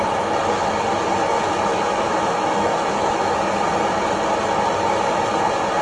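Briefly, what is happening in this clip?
Kaffelogic fluid-bed coffee roaster running mid-roast: its hot-air fan blows steadily while coffee beans rattle and tumble in the clear roasting chamber.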